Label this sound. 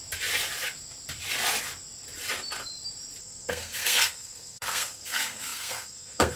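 scraping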